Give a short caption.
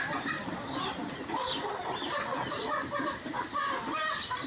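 Chickens clucking faintly, with other birds calling now and then.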